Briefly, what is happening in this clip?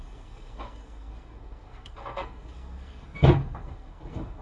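A few sharp knocks.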